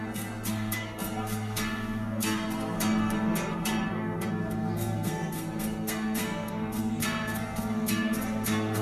piano strings played with sticks in an open living space constructed by rolf tepel. nearby a martial arts group rehearsing movements
soundmap nrw - social ambiences and topographic field recordings